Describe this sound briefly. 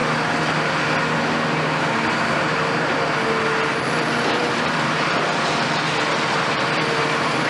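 Cat 340F long-front demolition excavator's Cat C9.3 ACERT diesel engine running steadily under load.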